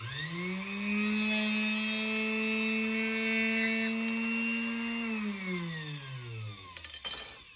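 Electric arrow cut-off saw starting up with a quickly rising whine. Its spinning cutoff wheel runs steadily, with a hissing grind as it cuts through a carbon arrow shaft. It is then switched off and winds down with a falling pitch, and a few sharp clicks come near the end.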